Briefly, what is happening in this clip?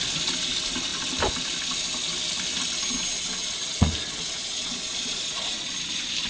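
Kitchen tap running steadily into a sink as potatoes are washed under it, with a couple of knocks.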